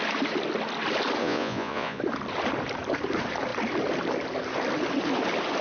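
Shallow seawater lapping and sloshing close to the microphone, with many small irregular splashes.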